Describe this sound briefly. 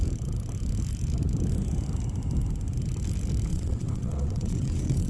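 Wind buffeting the microphone in a low rumble, with a fishing reel being cranked as a hooked fish is played.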